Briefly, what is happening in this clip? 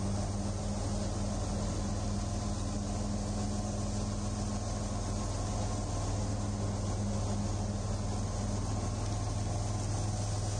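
National wheat thresher running steadily while wheat sheaves are fed into it.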